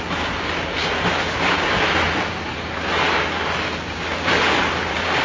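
Loose ice cubes clattering and crunching in a plastic paddling pool as a polar bear cub rolls and thrashes in them, coming in swelling rushes with many small clicks.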